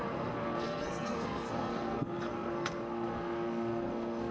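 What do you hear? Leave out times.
Y81-3150 hydraulic metal baler running, its power unit giving a steady mechanical hum.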